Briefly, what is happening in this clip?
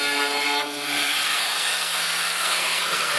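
Angle grinder with a cut-off wheel cutting through the sheet steel of a 1964 Chevy II Nova's rear quarter panel. A steady high-pitched whine and grinding, with the pitch sagging and shifting a few times as the disc bites into the metal.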